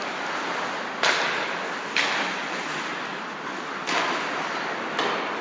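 Four sharp knocks or cracks, roughly a second or two apart, over a steady hiss of background noise.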